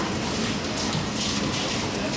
London Borough of Southwark, Greater London, UK - Construction Work at Blackfriars Bridge
1 February